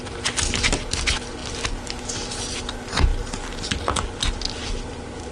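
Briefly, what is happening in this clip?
Flexcut Whittlin' Jack folding knife slicing chips off a small wooden bee carving.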